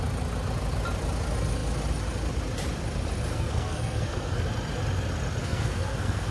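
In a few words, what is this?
motorcade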